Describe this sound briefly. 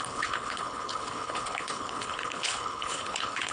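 Plastic and foil seasoning packets crinkling and crackling in the hands as they are torn open and squeezed out into a bowl of instant ramen, in irregular bursts of small crackles.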